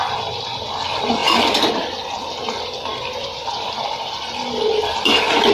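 A steel serving spoon scraping and clinking as wet, saucy curry is spooned onto a plate, with a soft slide of the food about one and a half seconds in and two sharp clinks near the end.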